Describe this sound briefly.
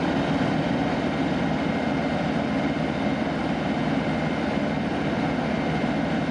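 AUSA site dumper's diesel engine running steadily while its hydraulic skip is tipped.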